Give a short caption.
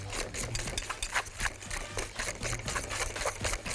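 Wire balloon whisk beating a thick flour-and-egg muffin batter in a glass bowl.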